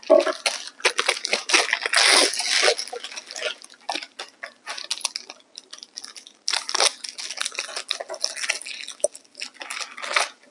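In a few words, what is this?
plastic packaging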